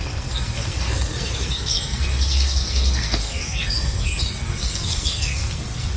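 A small bird singing in the background: a quick trill of repeated high notes, then scattered chirps and another short trill, over a low steady rumble.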